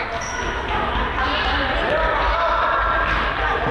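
Indoor football striking and bouncing on a sports-hall floor, with players and onlookers shouting indistinctly, all echoing in the large hall.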